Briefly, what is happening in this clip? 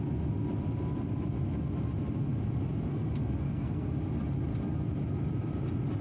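Airbus A350's jet engines at takeoff power, heard inside the cabin during the takeoff roll: a loud, steady rumble with a thin whine that climbs slowly in pitch as the aircraft gathers speed.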